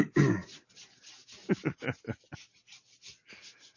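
Short non-speech vocal sounds from a man close to the microphone: one throat clear, then a string of brief breathy mouth noises.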